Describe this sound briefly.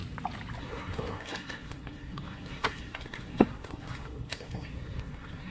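Shallow water sloshing and dripping.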